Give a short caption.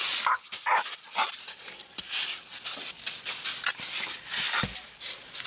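A baby Asian elephant right at the microphone, giving short squeaks and snuffling breaths through its trunk. Its nudging makes scuffs and knocks against the camera.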